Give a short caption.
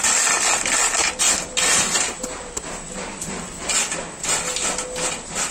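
Crisp fried potato chips crackling and rustling on a paper plate as a hand tosses them, an irregular run of small dry crackles; the sound of chips fried fully crisp.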